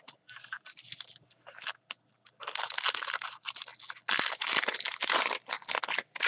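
Trading-card pack wrapper being torn open and crinkled by hand: irregular crackling and rustling that grows loud about two and a half seconds in and runs in quick bursts until near the end.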